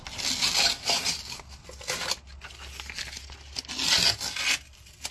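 Green masking tape being peeled off an engine block's deck and cylinder bores, ripping off in about three pulls.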